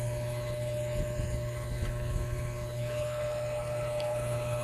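Corded Wahl electric pet clippers buzzing steadily while shaving a cat's matted coat. The buzz cuts off with a click near the end.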